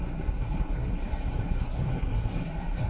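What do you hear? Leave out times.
Bus engine idling with a steady low rumble, heard from inside the bus while it stands still.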